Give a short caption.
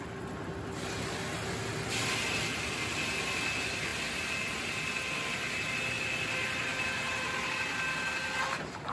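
Large circular sawmill head saw ripping through a poplar log.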